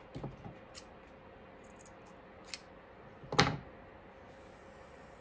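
Soft knocks and clicks of objects being handled on a tabletop while cotton twine is knotted, with one louder thump about three and a half seconds in, over a faint steady hum.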